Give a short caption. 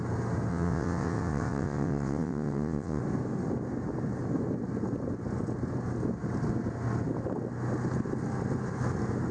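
Engine of a slowly driven vehicle running steadily over a rough dirt track, with a constant rumble and rattle from the ride.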